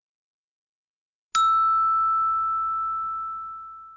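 A single bell-like ding about one and a half seconds in: one clear ringing tone with fainter higher overtones, dying away slowly over about three seconds.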